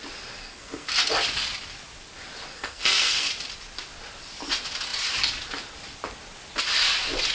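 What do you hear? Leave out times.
Broom bristles brushing across the floor in a handful of soft, irregular swishes, sweeping a scrunched-up paper ball back and forth.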